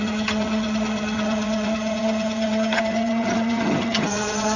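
Small electric motor and plastic gears of a battery-powered knockoff transforming Thomas the Tank toy whirring steadily as the robot section retracts into the engine body, with three sharp clicks about half a second in, at three seconds and just after four seconds. The sound shifts just after the last click.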